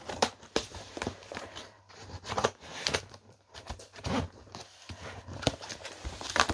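Cardboard packaging being handled and pulled at while trying to get a box open: irregular knocks, scrapes and rustles.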